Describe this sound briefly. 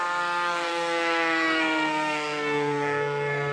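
PAW .19 model diesel engine of a flying RC plane, running as a steady buzzing whine whose pitch and loudness rise and fall as the plane passes.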